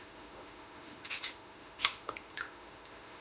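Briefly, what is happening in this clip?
Scattered light clicks and taps from a thin-section saw's sample holder being handled, with a few water drips.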